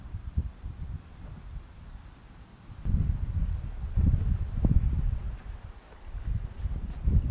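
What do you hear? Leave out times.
Gusty wind rumbling on the microphone in irregular low bursts, with leaves rustling.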